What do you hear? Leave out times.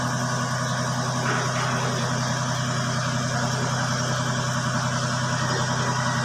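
Steady low machine hum.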